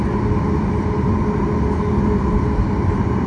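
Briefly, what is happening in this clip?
Steady cabin noise inside a Boeing 737 MAX on the ground, its CFM LEAP-1B engines running at low power: an even hum with a low and a higher held tone that neither rises nor falls.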